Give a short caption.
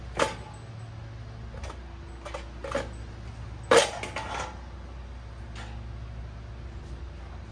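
Clunks and knocks from a steel motorcycle dolly as a heavy motorcycle is rolled backward off its deck.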